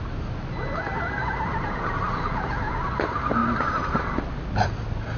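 Scale RC crawler's electric motor and gearbox whining, the pitch rising and falling as the throttle is worked, with a couple of sharp clicks about three and four and a half seconds in.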